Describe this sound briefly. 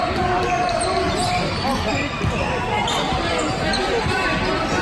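Basketball bouncing on a hardwood gym floor during play, with players' and onlookers' voices calling out throughout, echoing in the large hall.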